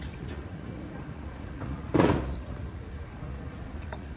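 Steady outdoor street background noise, with one short, loud vocal sound from the coffee drinker about two seconds in.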